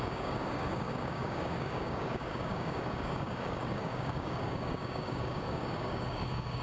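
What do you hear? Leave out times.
Brushless electric motor and propeller of a HobbyKing Bixler RC glider whining under throttle, heard through heavy wind rush on the onboard camera.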